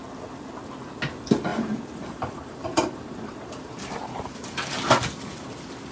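Wire fry basket of an electric deep fryer being handled: a few light metallic clinks and knocks, the loudest about five seconds in.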